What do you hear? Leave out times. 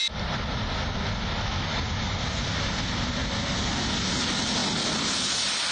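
Sukhoi Su-30MKI fighter's twin turbofan engines.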